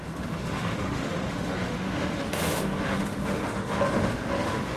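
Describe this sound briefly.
Class 08 diesel shunter's English Electric six-cylinder engine running.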